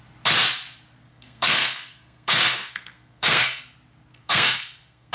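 ICS M4-style airsoft rifle firing single BBs through a chronograph: seven sharp cracks about one a second, each fading quickly.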